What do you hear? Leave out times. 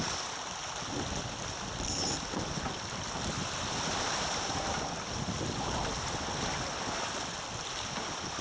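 Water rushing and hissing past the hull of a Taipan sailing catamaran under way at speed, with wind buffeting the microphone in gusts.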